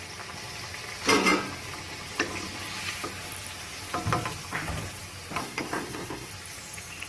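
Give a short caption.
Besan-battered taro (arbi) pakoras deep-frying in hot oil in a kadai: a steady sizzle, with occasional knocks of a wooden spatula against the pan as they are turned.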